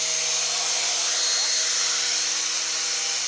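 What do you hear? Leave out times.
Electric sheet sander running steadily, its pad rubbing over dried cement wall putty on a wall: a constant motor hum under a scraping hiss.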